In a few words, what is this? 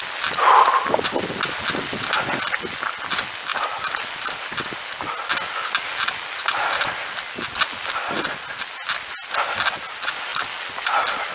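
footsteps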